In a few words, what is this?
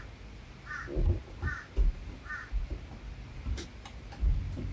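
bird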